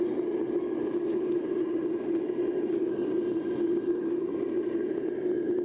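Gas burner of a homemade crucible furnace running with a steady roar, fed from a propane tank and held at a low fire to cure the new refractory lining on its first firing.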